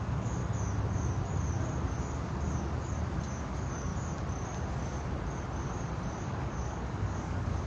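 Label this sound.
insect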